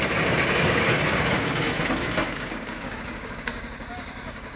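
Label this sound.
reaper engine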